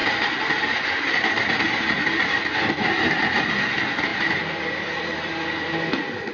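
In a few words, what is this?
blender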